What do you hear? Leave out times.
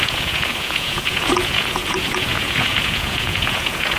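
Mountain bike rolling fast down a gravel road: a steady crunching hiss of tyres on loose gravel, with scattered sharp knocks and clacks as the bike jolts over stones.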